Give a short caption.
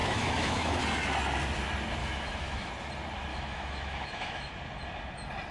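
WAP-7 electric locomotive hauling a Humsafar Express sounds two long horn blasts as it approaches.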